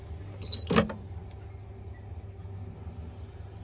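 A portable fridge's alarm beeper gives one short high beep, then a sharp snap about a second in as the buzzer is pulled off the control board with pliers, which silences the beeping. After that only a low steady hum remains.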